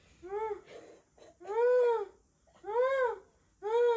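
Newborn baby crying: four short wails about a second apart, each rising and falling in pitch, the second the loudest.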